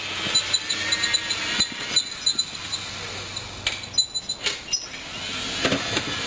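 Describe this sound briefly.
Homemade electric garden tractor's 24-volt shunt-wound DC motor whining as the tractor drives and pushes dirt with its front blade, the pitch rising and falling.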